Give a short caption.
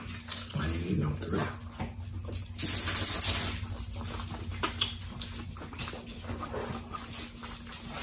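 A dog whimpering faintly now and then during quiet eating.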